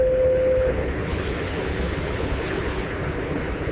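Two-note door-closing chime of a New York City subway car: the higher note ends just at the start and the lower note follows, ending about a second in, over the stopped car's steady hum. A hiss follows for about two seconds. The doors stay open because they are being held.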